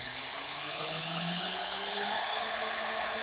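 CNC mill spindle spinning up, its whine rising in pitch and settling at a steady speed about two and a half seconds in, ready for a shallow facing cut with a 6 mm flat end mill.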